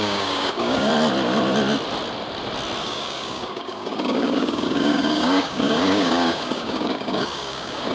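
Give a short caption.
Suzuki RM 250 single-cylinder two-stroke motocross engine revving hard and rising and falling in pitch as the rider works the throttle and gears around a dirt track.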